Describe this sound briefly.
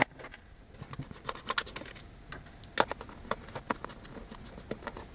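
Small screwdriver unscrewing screws from the plastic underside of a cheap robot vacuum, with irregular clicks and short scrapes of the tool and the handled plastic shell.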